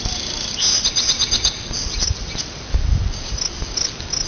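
A cricket chirping: short high chirps repeating evenly, two or three a second. A low rumble comes about three seconds in.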